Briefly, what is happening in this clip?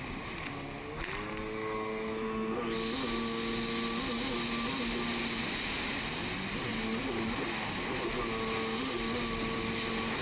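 Racing jet ski engine, heard from on board, revving up and falling off again and again through the turns, over a steady hiss of water spray and wind. A few sharp knocks cut in along the way.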